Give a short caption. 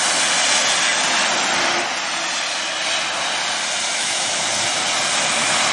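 A dashcam's microphone picks up a loud, steady rush of road and wind noise from a moving car.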